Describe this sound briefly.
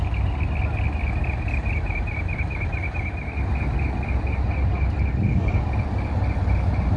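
A heavy diesel truck engine running as it manoeuvres slowly.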